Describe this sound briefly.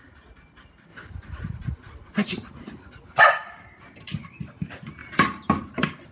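Australian cattle dogs at play.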